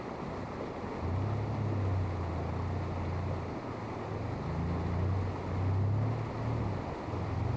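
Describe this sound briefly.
Shallow stream rushing over stones, with an SUV wading up the streambed.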